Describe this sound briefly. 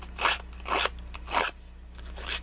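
Short, crisp snips of a small hand-held paper tool cutting into postcard card stock.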